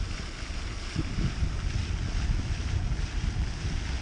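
Wind buffeting the microphone: an uneven, gusty low rumble over a steady hiss.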